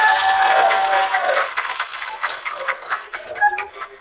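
Congregation applauding, with one voice holding a long high cheer over the first second and a half; the clapping then thins out to scattered claps.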